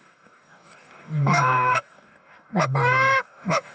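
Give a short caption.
Canada goose honks: a few softer overlapping honks.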